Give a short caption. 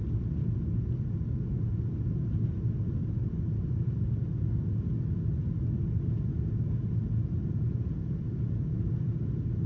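Steady low roar of a Boeing 777-200's twin jet engines and the rushing air, heard inside the cabin behind the wing during the climb just after takeoff.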